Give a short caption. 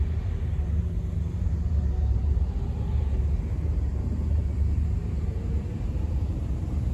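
Low rumble of road traffic.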